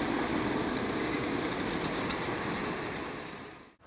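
Tatra KT4D articulated tram rolling past on street track: a steady rumble of wheels on rails and running gear, fading out near the end.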